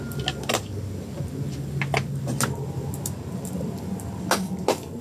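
Light scattered clicks and knocks from work at a wood-fired clay stove, over a low steady background, with two sharp clacks in quick succession about four seconds in.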